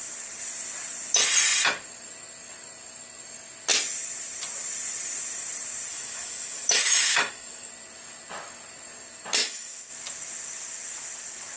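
Pneumatic air cylinder driving a rubber ram onto a 1500 ml manual resuscitator bag as an automatic ventilator, cycling about every five and a half seconds. A sharp valve click starts a steady high hiss of air that lasts about two and a half seconds. Then another click comes with a short rush of air, followed by a quieter pause before the next click.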